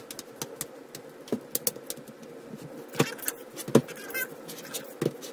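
Lenovo ThinkPad W550s's plastic bottom cover clicking into place as it is pressed down along the edge: a string of irregular snaps from its clips, the two loudest about two and a half and three and a half seconds in.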